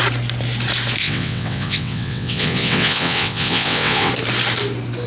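Light rustling and crinkling with scattered small clicks, busiest in the middle stretch, over a faint steady low hum.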